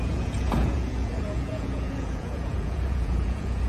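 Low, steady rumble of idling vehicle engines, with one sharp knock a little under a second in.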